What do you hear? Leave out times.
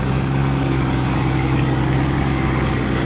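Heavy truck engine running steadily and loud, with a steady tone over its low rumble.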